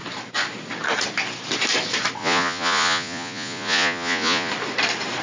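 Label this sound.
fabric rustling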